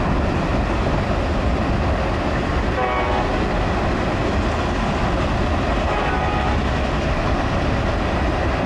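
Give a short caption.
Freight train of covered hopper cars rolling steadily past: a continuous rumble of steel wheels on the rails.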